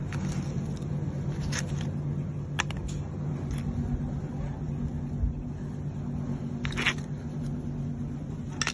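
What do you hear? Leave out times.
Dry cuttlebones clicking and scraping against each other and the plastic crate as they are handled.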